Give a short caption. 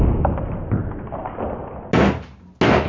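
Slowed-down sound of a hammer smashing through a drywall panel: a long, muffled crumbling rumble that fades away.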